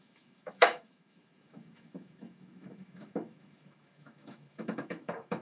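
Wooden stool parts being handled and fitted together: a sharp wood-on-wood knock about half a second in, light taps and rubs of wood, then a quick run of small knocks near the end.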